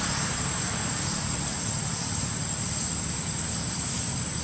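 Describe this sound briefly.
Outdoor ambience.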